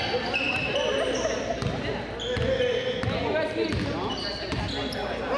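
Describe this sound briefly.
Basketball game sounds in a gym: a basketball bouncing on the hardwood floor, sneakers squeaking, and players and spectators calling out indistinctly, all echoing in the hall.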